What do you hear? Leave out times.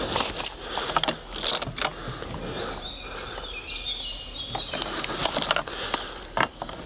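Several sharp clicks and knocks from a chainsaw being handled after refuelling, over a background of birds chirping.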